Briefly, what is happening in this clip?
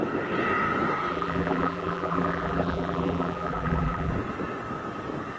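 Boeing 737 airliner's jet engines running at low power: a steady high whine over an uneven low rumble that swells and fades.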